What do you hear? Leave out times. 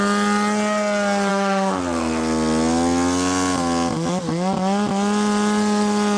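Ski-Doo 700 snowmobile's two-stroke engine running hard at a high, steady pitch while riding through snow.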